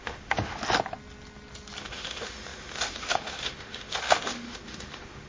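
Baseball cards and foil pack wrappers being handled: crinkling and light clicks in four short clusters about a second apart.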